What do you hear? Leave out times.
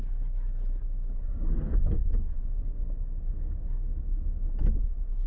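Steady low rumble of an idling car heard from inside its cabin, with a few short clicks and knocks scattered through it.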